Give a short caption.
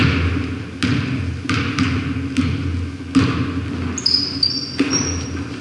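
Basketballs bouncing and dribbling on a hardwood gym floor, with short sneaker squeaks and players' voices calling out, all echoing in a large gym. A steady low hum runs underneath.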